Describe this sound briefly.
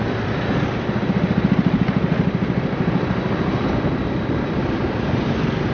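Motorbike engine running on the move, with wind rushing and buffeting on the microphone in small gusts.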